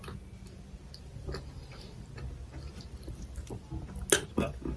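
Close-miked chewing of boiled mutton, with small wet mouth clicks and smacks scattered throughout. A couple of louder clicks come about three-quarters of the way in.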